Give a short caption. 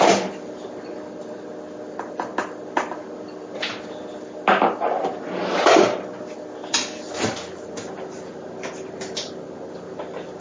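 Bottles, jars and cartons set down one after another on a wooden countertop: irregular knocks and clunks, with a faint steady hum underneath.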